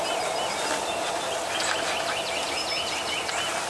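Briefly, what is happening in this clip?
Open-field ambience.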